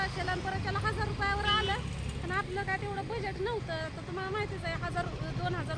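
A high-pitched voice talking almost without pause over the steady low rumble of street traffic.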